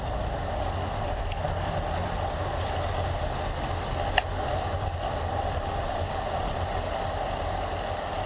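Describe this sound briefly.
Steady wind rumble on the microphone of a handlebar-mounted camera on a road bike rolling along a paved street.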